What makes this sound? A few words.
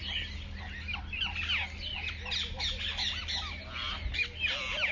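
parakeet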